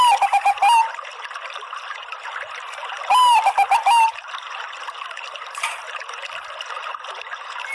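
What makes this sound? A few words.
zebra dove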